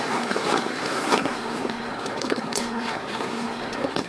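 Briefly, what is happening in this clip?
Leafy spinach stalks being snapped and torn off the plant by hand: scattered sharp crackling snaps.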